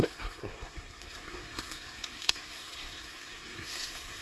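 Tilapia frying in a deep pan of hot oil: a steady sizzling hiss with scattered small pops and one sharper crackle about two and a half seconds in.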